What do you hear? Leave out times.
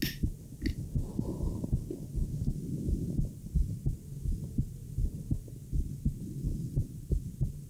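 A woman's fast heartbeat heard through a Littmann stethoscope with a microphone on it: a steady run of low, muffled thumps.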